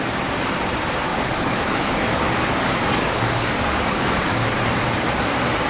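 Steady high-pitched whine over an even background hiss, with no distinct knocks or cutting strokes.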